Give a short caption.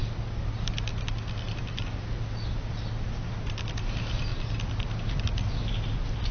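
Cat crunching dry kibble from a bowl.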